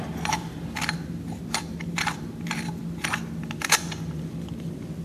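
Light metal clicks at an irregular pace, about two a second, as a small key turns the threaded sleeve into an airgun regulator body.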